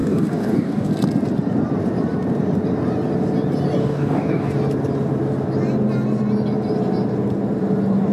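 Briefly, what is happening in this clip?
Airliner cabin noise during the landing rollout: steady engine and airflow noise with several drifting engine tones as the aircraft slows on the runway.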